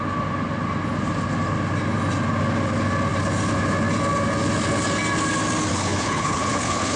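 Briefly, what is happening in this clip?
Canadian Pacific freight train passing at speed.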